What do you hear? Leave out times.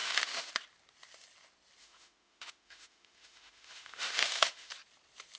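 Hands squeezing and crushing a baked block of floral foam coated in cornstarch.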